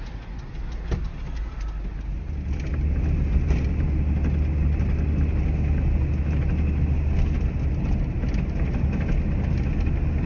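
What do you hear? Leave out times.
Hino truck's diesel engine running on the move.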